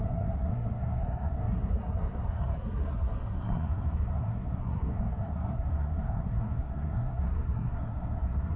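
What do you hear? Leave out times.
Inside a Tohoku Shinkansen car pulling away and gathering speed: a steady low running rumble, with the traction motors' whine slowly rising in pitch.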